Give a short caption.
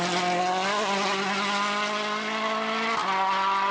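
Citroën DS3 WRC rally car's 1.6-litre turbocharged four-cylinder engine running hard through a stage.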